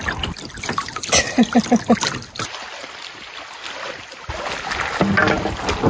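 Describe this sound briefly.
Water trickling and splashing around a canoe as it is paddled across a lake, with gusts of wind thumping on the microphone now and then.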